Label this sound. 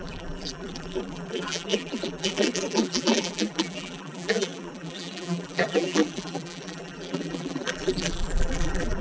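handling noise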